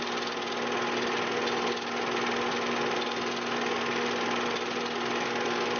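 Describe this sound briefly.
8mm film projector running during playback: a steady, unchanging motor hum with mechanical rattle.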